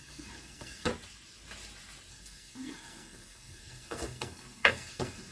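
A kitchen knife cutting squid on a wooden cutting board in a few sharp knocks, most of them near the end, over soft scraping of a wooden spatula stirring squid in a frying pan.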